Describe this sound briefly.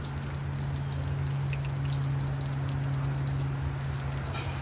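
Shrimp fritters frying in oil in a cast-iron pan: a steady sizzle with fine crackles, over a steady low hum.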